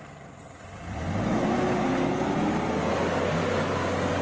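A heavily loaded truck's diesel engine, quieter for the first second, then revving up and rising in pitch before holding at a high, steady level under load as the truck strains to climb out of a muddy rut.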